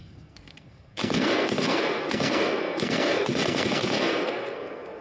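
Benelli M4 semi-automatic 12-gauge shotgun fired rapidly, a quick string of loud shots starting about a second in, each shot echoing and the echo fading away after the last one. A single light click comes just before.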